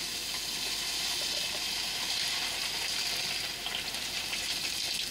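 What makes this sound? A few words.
frying pan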